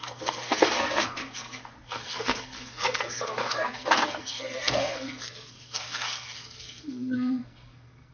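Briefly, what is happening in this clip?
Someone rummaging through craft supplies.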